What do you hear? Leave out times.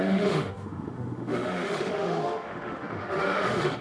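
Two male lions roaring together, one deep roaring call after another.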